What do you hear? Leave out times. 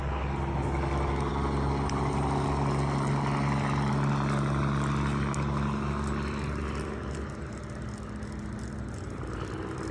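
A truck driving by on a road.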